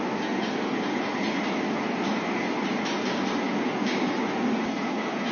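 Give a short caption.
Steady train noise at an unchanging level, with faint clicks now and then.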